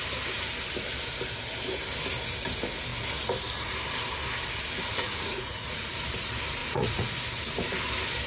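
Julienned carrots and sliced shallots sizzling in oil in a frying pan as a spatula stirs them, with small scraping clicks throughout. A sharp knock about six and a half seconds in is the loudest sound.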